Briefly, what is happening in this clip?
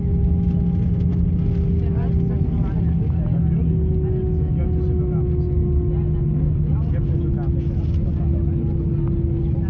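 Jet airliner cabin noise during the landing rollout: a loud, steady rumble from the engines and the running gear.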